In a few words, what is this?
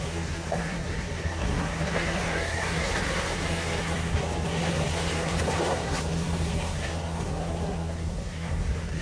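ocean waves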